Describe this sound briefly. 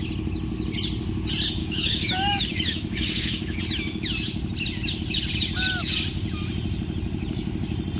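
Birds chirping in quick, dense runs that come and go in bursts, over a steady high hiss. A handful of short rising squeaky calls stand out now and then.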